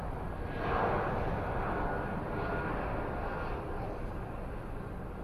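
Large twin-engine jet airliner on landing approach: a steady jet engine roar with a faint whine, swelling briefly about half a second in.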